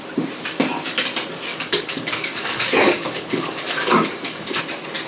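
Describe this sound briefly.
A Jack Russell terrier moving about a room: faint, irregular clicks and taps.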